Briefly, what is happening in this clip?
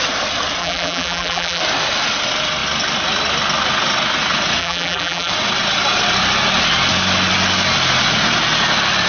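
Troller T4 4x4 engine running as the vehicle drives through a muddy puddle, over a steady noisy wash of water and mud.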